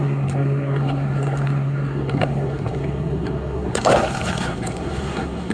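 A steady low motor hum, then about four seconds in a single loud splash as something hits the water near the bank.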